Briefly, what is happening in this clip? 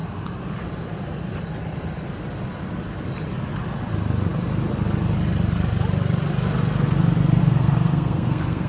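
Low hum of motor-vehicle engines and road traffic that rises and falls.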